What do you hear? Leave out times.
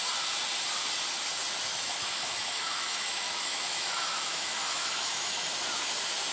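Summer cicadas droning steadily at a high pitch.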